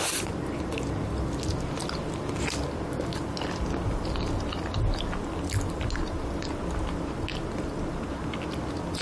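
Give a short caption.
Close-miked eating of cold spicy bibim-myeon noodles.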